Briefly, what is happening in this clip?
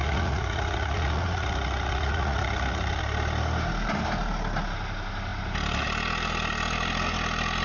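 Tractor diesel engine running loud and steady.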